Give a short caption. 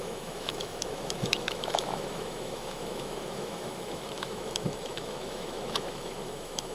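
Heavy rain pouring steadily in gusting wind.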